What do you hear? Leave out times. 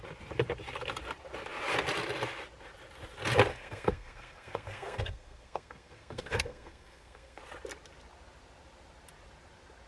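Cardboard retail box being opened and unpacked by hand: irregular rustling, scraping and clicking of the cardboard, the pulp tray and the plastic-bagged parts inside.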